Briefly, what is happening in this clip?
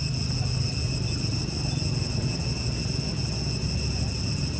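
Steady insect chorus, a constant high-pitched buzz that does not change, over a steady low rumble.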